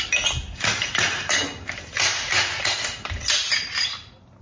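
About a dozen sharp, irregular clicks and clacks of hard parts being handled during a motorcycle fork rebuild, stopping shortly before the end.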